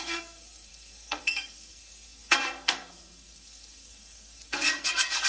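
Breakfast food sizzling steadily on a Blackstone flat-top griddle, while a metal spatula scrapes across the steel cooktop in a few short strokes to flip the pancakes, with a quick run of scrapes near the end.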